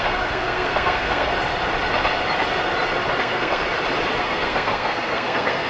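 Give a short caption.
Long freight train of container wagons rolling steadily along the rails through a wide curve.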